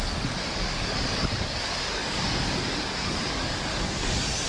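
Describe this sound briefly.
Seljalandsfoss waterfall's steady rush of falling water heard close up.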